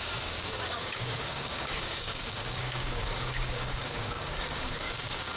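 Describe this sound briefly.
Steak cubes and garlic cloves sizzling steadily on a hot oiled flat-top griddle, with a few sharp clicks of metal tongs against the meat and the steel. A low hum comes and goes underneath.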